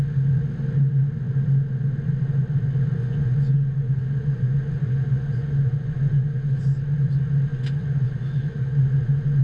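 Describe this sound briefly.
Steady flight-deck noise inside a Boeing 777-200 on approach: a constant low hum of airflow and engines, with fainter steady tones above it and a few faint clicks.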